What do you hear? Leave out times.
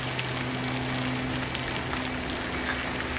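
Steady rain falling outdoors: an even hiss of rainfall with scattered drop ticks.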